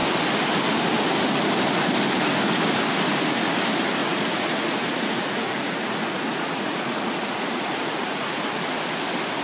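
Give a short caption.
Ocean surf breaking and washing up a sandy beach.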